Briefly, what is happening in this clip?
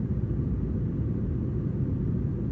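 Airbus A321-231 cabin noise in flight: its IAE V2500 jet engines and the airflow make an even, steady low rumble.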